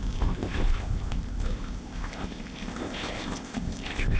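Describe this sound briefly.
Wind buffeting the camera microphone and water slapping against a kayak hull.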